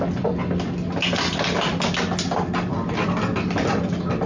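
Stiff clear plastic blister packaging holding plastic capsule balls being handled and pressed, giving irregular clicks and crackles.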